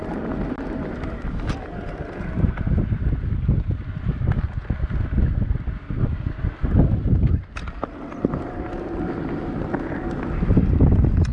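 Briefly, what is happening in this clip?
Electric mountain bike ridden fast down a dirt trail: a steady rush of tyres on dirt with the chain and frame rattling and clattering over bumps, and wind buffeting the microphone throughout.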